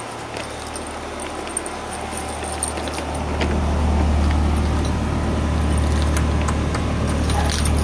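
Outdoor air-conditioner condenser unit running with a steady low hum, growing louder about three seconds in as the phone comes up close to it, with light high clicks and jingles over it.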